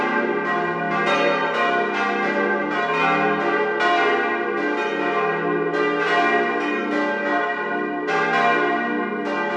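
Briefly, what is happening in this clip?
Full peal of four steel church bells cast by the Böhler works in Kapfenberg, swinging together.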